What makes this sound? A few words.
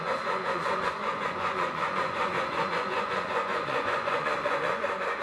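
model train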